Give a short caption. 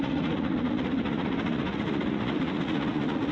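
Steam locomotive working hard at speed, hauling a train of coaches, its exhaust beating under load over the rumble of wheels on the rails.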